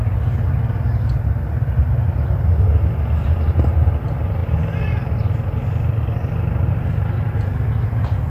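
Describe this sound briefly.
Outdoor ambience heard through an opening in a thick wall.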